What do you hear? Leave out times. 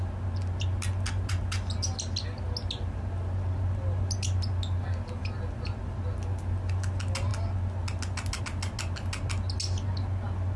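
A small blue parrotlet making quick, high chirps and clicks in scattered clusters, over a steady low hum.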